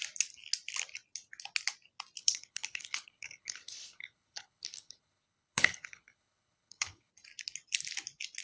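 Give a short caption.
Toy packaging being wrestled open by hand: irregular bursts of crinkling and crackling, with a few sharper clicks and snaps.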